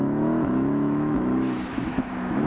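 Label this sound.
car engine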